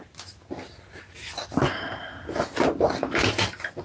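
Paper pages of a disc-bound planner rustling and clicking as they are handled and turned. Soft scattered ticks at first, then a busier run of rustles and clicks in the second half.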